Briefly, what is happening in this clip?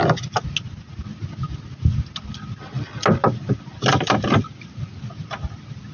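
Handline being hauled in by hand aboard a wooden outrigger boat: scattered light knocks and taps against the hull.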